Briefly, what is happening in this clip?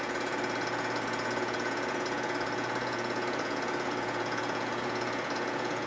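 Vertical milling machine's end mill running and taking a light cut on an aluminium Harley-Davidson knucklehead engine case as the rotary table is hand-cranked, a steady machine sound with a rattly edge.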